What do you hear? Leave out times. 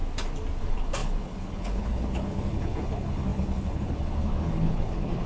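A city bus's engine running as it drives along, heard from inside the cabin, its note rising and falling with the road speed, with a few sharp clicks and rattles from the bus body.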